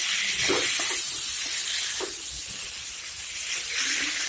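Cauliflower and potato pieces sizzling in spiced mustard-oil masala in a kadai as a wooden spatula stirs them, with a few soft scrapes of the spatula against the pan.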